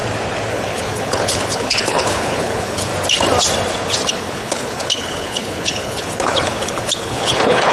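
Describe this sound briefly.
Tennis ball bounces and racket strikes on a hard court, sharp irregular knocks over a low stadium crowd murmur.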